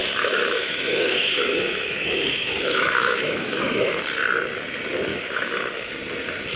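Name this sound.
toy train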